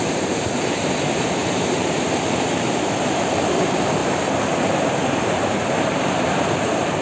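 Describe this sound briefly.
Whitewater of a rocky waterfall cascade rushing through a narrow rock channel.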